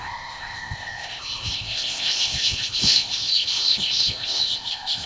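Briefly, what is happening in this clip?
Baya weavers chattering at their nests.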